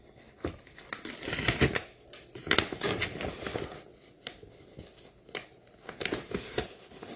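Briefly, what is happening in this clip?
Paper-and-plastic sterilization peel pouch crinkling and rustling in the hands in irregular bursts as its release paper is peeled off the adhesive strip and the flap is folded down to seal it.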